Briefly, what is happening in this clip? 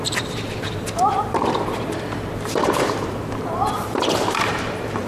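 Long tennis rally on a hard court: racquets striking the ball.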